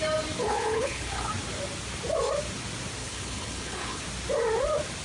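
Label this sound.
cat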